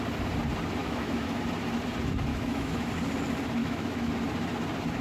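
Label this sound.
hum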